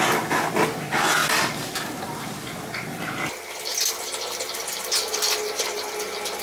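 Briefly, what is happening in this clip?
Cat crunching dry kibble from a bowl.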